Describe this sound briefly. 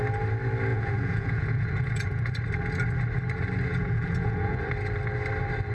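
Polaris RZR side-by-side's engine running under way, its pitch rising and falling again and again as the throttle is worked, over a steady low rumble.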